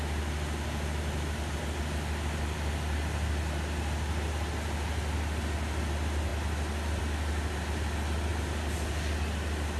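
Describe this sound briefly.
Steady low diesel engine hum from a passenger train standing at the platform, running without change in pitch or level.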